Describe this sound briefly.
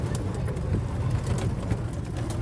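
Street traffic heard from a moving rickshaw: a steady low rumble of the ride.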